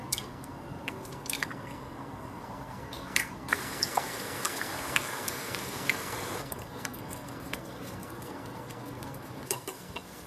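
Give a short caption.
Kitchen handling sounds.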